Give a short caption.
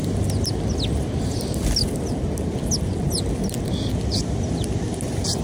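House sparrows chirping.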